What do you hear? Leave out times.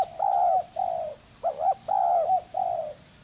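Spotted dove cooing over and over, one phrase after another with short pauses between them.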